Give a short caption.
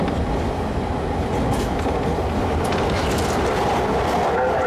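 Onboard running noise of a JR 115-series electric train, heard inside a motor car: a steady rumble of steel wheels on rail.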